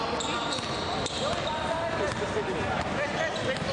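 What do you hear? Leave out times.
Basketball bouncing on a hardwood gym floor during a game, mixed with players' voices and calls echoing around a large gymnasium.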